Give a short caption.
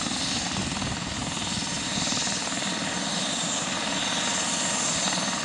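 Airbus H145 helicopter running on the ground with its main rotor turning: the steady whine of its twin turboshaft engines over the noise of the rotor, with slow swells in the higher hiss.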